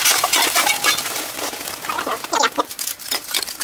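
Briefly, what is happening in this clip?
Dry leaves, twigs and brush rustling and crackling as debris is dragged and vegetation is pulled up by hand.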